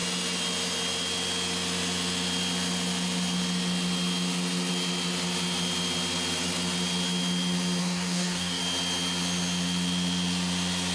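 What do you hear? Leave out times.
Griot's Garage 6-inch dual-action orbital polisher running at a high speed setting (about 5 to 6), its foam pad buffing compound into the painted bumper of a Nissan 370Z. It makes a steady motor hum with a thin high whine, and the pitch wavers slightly now and then.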